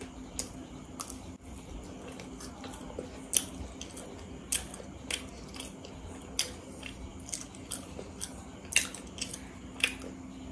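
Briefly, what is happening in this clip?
Close-up eating of fried samosas: biting and chewing.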